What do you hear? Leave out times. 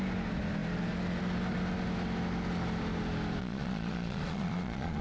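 ATV (quad bike) engines running as the quads are ridden over rough trail, the nearest engine's note rising and falling with the throttle several times.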